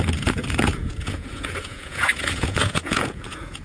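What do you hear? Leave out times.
Snowmobile sliding down a steep snow slope: a steady low rumble of snow scraping and crunching against the machine.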